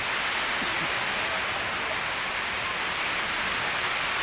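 Heavy storm rain pouring down, a loud, steady hiss.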